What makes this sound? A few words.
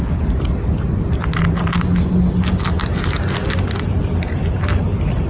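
cat eating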